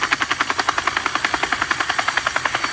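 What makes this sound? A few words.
helicopter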